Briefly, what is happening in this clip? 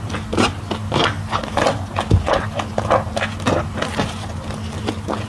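Soapy car sponge squeezed by hand.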